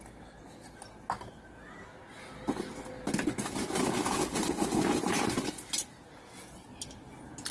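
Hands working a small terracotta pot and potting material: one sharp knock about a second in, then a few seconds of rustling and clattering as the pot is filled and handled.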